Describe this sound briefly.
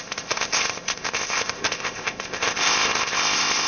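MIG welding arc crackling and sizzling as a steel strengthening plate is welded onto the chassis rail.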